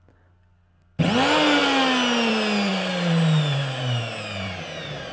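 DWT 180 SL angle grinder's electric motor, running with its gear head open and no gears, switched on for a moment about a second in. Its whine jumps up sharply, then falls steadily in pitch and fades as the armature coasts down.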